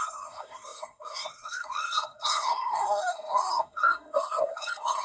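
Three-week-old Redbone Coonhound puppies whining and crying, a quick string of short high-pitched cries that rise and fall, often two puppies at once.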